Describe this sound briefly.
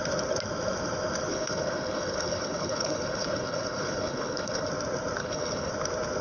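Underwater sound picked up through a camera housing: a steady low hiss with scattered sharp clicks.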